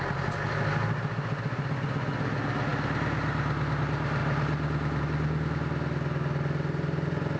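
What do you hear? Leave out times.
Scania 580 V8 truck engine running and pulling away, a deep pulsing engine note.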